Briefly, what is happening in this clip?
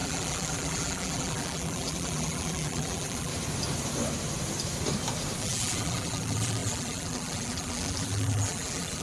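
Bus engine running under load with road and tyre hiss on a wet road, heard from inside the bus cabin as it crawls uphill in slow traffic; the low engine hum swells now and then, with a few short knocks.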